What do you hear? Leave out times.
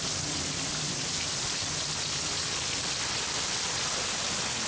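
Heavy rain pouring steadily, with thunder rumbling several times.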